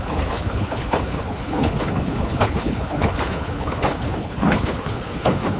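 Wind buffeting the microphone over open water, with water lapping and slapping against a small plastic boat's hull in short irregular splashes.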